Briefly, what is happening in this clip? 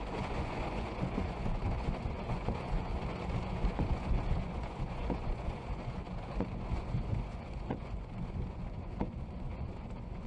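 Rain hitting a moving car's windshield and roof, heard from inside the cabin: many small drop ticks over the steady low rumble of the car driving on a wet road.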